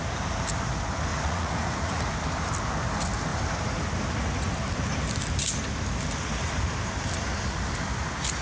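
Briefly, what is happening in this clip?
Heritage electric tram, the 1903 Sydney freight car 24s with newly overhauled motors and running gear, running slowly on its track: a steady low rumble of motors and wheels on rail.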